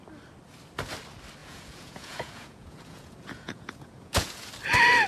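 A bouldering crash pad thrown down a rocky slope lands with a single sharp thud near the end, after a few faint clicks and knocks of stones underfoot; a short wordless vocal cry follows right after the impact.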